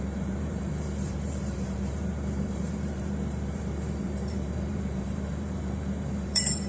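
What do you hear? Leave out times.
A few sharp clinks of glass and china dishware while a steak is seasoned by hand.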